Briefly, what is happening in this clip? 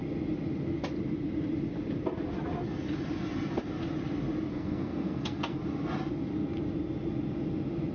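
Steady cabin noise of a Ryanair Boeing 737-800 in flight: an even roar of jet engines and airflow with a strong low hum.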